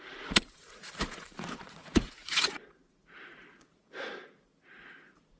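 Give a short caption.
Ice tools striking into rime ice in a string of sharp thuds and crunches.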